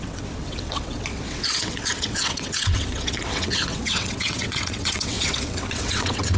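A small dog chewing raw cabbage close to the microphone, with quick, irregular crisp crunches. The crunching starts about one and a half seconds in and cuts off suddenly near the end.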